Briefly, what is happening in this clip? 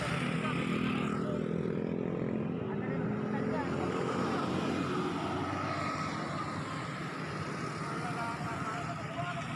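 Busy street traffic: motorcycle and car engines running close by, with a vehicle horn sounding and people talking in the crowd.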